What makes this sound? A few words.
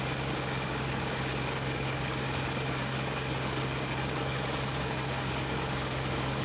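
truck engine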